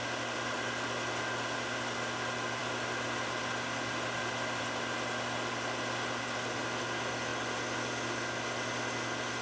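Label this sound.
metal lathe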